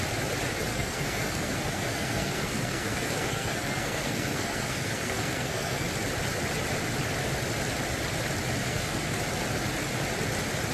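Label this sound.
stream weir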